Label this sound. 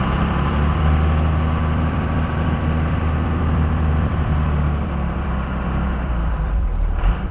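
engine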